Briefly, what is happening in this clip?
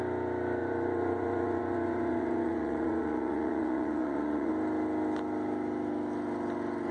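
ACA Allertor 125 outdoor warning siren winding down, its steady wail slowly falling in pitch.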